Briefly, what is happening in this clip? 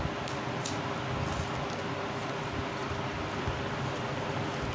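Steady background hum with one constant tone, over which orange paper strips faintly rustle and tick as they are woven through a slit paper fish.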